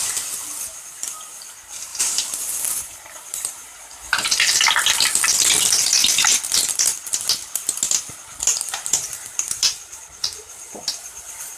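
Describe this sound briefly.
Batter-coated potato bondas deep-frying in hot groundnut oil in a kadai: a steady sizzle with sharp crackles.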